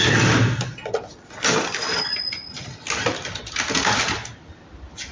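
Cardboard product box being handled and shifted about on a wooden desk: a handful of short scraping, rubbing bursts about a second apart.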